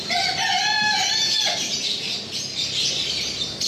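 A rooster crows once, a call of about a second and a half starting shortly after the start, over steady high chirping of small birds.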